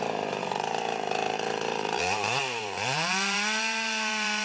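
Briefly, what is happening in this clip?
Two-stroke chainsaw cutting felled sengon logs into lengths.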